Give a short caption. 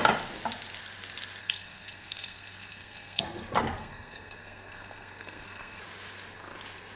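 Ricotta fritters sizzling in melted butter in a nonstick frying pan.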